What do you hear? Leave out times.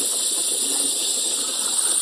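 Night paddock ambience: a steady high hiss.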